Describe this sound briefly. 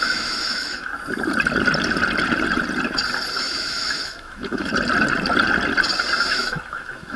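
Scuba regulator breathing underwater.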